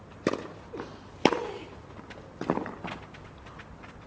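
Tennis serve and rally on a clay court: rackets strike the ball with a sharp pock about once every second or so, with softer knocks in between.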